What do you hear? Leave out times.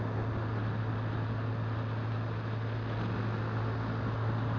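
Motorcycle engine running at a steady cruise, heard from the moving bike over wind and road noise.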